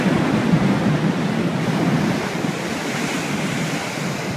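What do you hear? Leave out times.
Ocean waves breaking on a rocky shore.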